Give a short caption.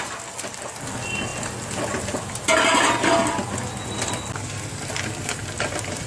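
A metal spoon scraping and clinking irregularly against a steel kadai while noodles are stir-fried, with a few louder knocks, over a low steady hum.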